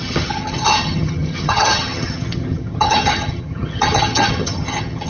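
Metal surgical towel clamps clinking against a stainless steel bowl and tray as they are picked up and handled. There is a sharp clink roughly every second, with a quick run of several clinks a little after three and a half seconds in.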